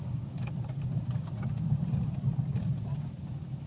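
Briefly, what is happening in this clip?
Cabin sound of a Dacia Duster dCi 4x4 creeping along a rough gravel track: the diesel engine and tyres give a steady low hum, with scattered light clicks and knocks from stones and cabin rattles.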